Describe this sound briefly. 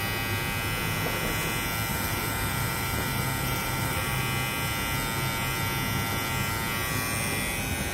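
Permanent-makeup tattoo pen motor buzzing steadily as its needle works pigment into eyebrow skin, with a few faint clicks.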